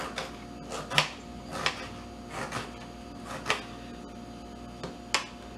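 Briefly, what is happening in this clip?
Kitchen knife slicing a tomato into thin strips on a cutting board.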